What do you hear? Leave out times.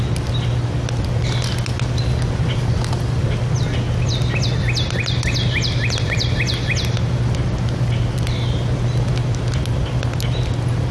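Small birds chirping outdoors.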